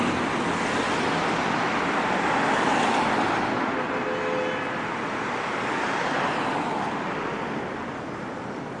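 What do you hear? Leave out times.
Road traffic on a busy city avenue: steady tyre and engine noise from passing cars.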